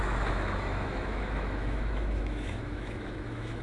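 Loud, steady outdoor noise with a deep rumble, slowly easing off.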